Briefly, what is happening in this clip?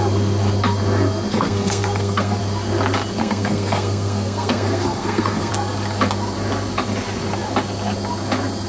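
Steady low electrical hum of the small motors in a motorised model nativity scene, such as the one turning its windmill. Irregular light ticks and clicks run through it.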